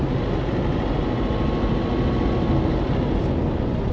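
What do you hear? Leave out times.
Steady engine and road rumble of a car driving in city traffic, with a few short sharp clicks or knocks here and there.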